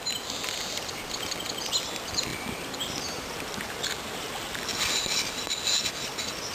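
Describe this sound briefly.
Small wood fire of twigs crackling under a metal canteen cup, with a few sharp pops over a steady outdoor hiss.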